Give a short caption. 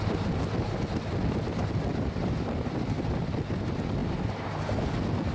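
Wind buffeting the microphone of a camera in a moving vehicle, a loud, even rush over a steady low rumble.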